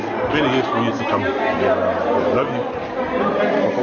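Several people talking at once, voices overlapping.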